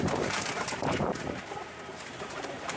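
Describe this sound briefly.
A flock of domestic pigeons cooing in an enclosed loft, with a few sharp wing flaps as birds take off.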